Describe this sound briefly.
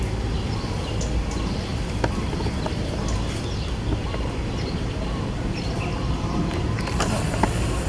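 Outdoor ambience: a steady low rumble with scattered short high ticks and chirps.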